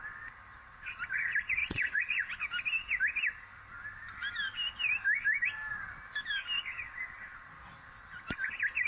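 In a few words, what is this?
bird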